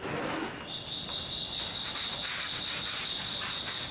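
A short hiss of aerosol brake cleaner, then a cloth rag rubbing the face of a new brake rotor in quick repeated strokes, wiping off grease. A thin steady high-pitched tone runs underneath from about a second in.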